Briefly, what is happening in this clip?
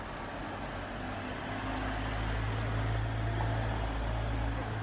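Street traffic.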